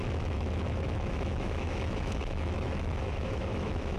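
A car driving on the highway, its engine and tyre noise a steady, loud, low drone as heard by a dashcam microphone inside the cabin.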